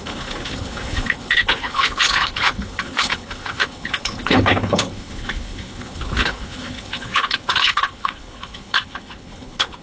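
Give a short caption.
Clatter of a hunter handling gear at close range: scattered clicks, rattles and knocks.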